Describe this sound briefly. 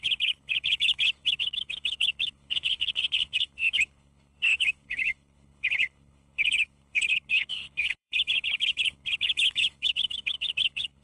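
Small songbird chirping and trilling in quick bursts, some notes sliding down in pitch, over a faint steady low hum.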